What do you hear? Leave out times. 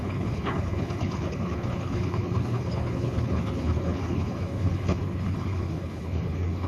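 Heavy diesel earthmoving machinery at work: a Kobelco hydraulic excavator digging, with crawler bulldozers running behind it, gives a steady low engine rumble.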